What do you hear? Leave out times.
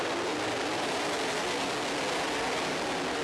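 A pack of IMCA dirt modified race cars with V8 engines running hard around a dirt oval. Their engines make a loud, dense, steady sound.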